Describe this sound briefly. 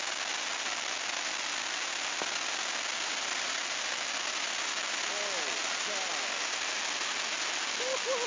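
Crackling Silver Dragon firework fountain spraying sparks with a dense hiss and crackle.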